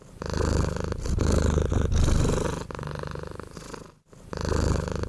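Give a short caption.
Domestic cat purring steadily, the rumble swelling and easing with each breath, with two brief pauses between breaths.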